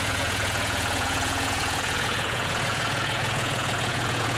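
John Deere tractor's diesel engine running steadily at low revs as the tractor drives slowly past through shallow floodwater.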